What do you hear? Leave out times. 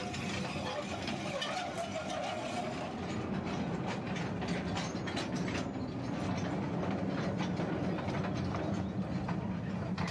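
A string of empty steel tipper wagons rolling along a light railway track behind a horse, rattling and clanking steadily, with many sharp knocks from the wheels and couplings.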